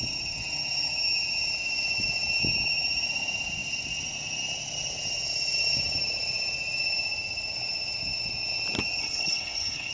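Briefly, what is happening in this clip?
HK-600GT electric RC helicopter hovering and flying low: a steady high-pitched whine from its brushless motor and main gear, with small shifts in pitch as the rotor loads and unloads. A few sharp clicks and some low rushing gusts come through now and then.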